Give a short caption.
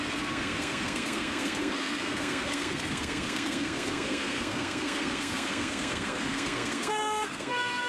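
Ride-on miniature train running steadily along the track under a miniature Intercity 125 Class 43 HST locomotive.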